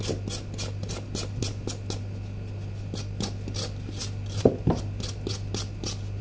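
Kitchen knife scraping the tough root of a kenger (Gundelia) thistle clean: a steady run of short, faint rasping strokes, several a second, with a couple of firmer strokes about four and a half seconds in.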